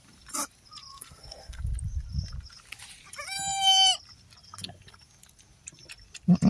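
A newborn goat kid bleats once, a high, even call of under a second, about three and a half seconds in. Soft rustling comes from the grass and handling around it.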